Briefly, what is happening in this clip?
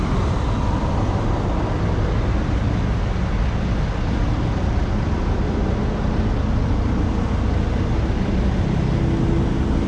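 Steady low rumble of semi-truck diesel engines and traffic.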